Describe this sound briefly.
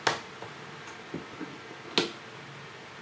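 Half a dozen sharp knocks and clinks, irregularly spaced, some with a short ring, as a small glass-and-plastic French press is set down on a table and its lid and plunger are handled.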